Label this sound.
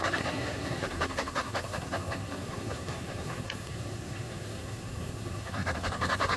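dog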